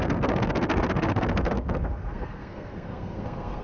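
Wind buffeting the microphone of a camera on a moving car, a dense crackling rush over a heavy low rumble. About two seconds in it cuts abruptly to a quieter, steady rumble of road and wind noise.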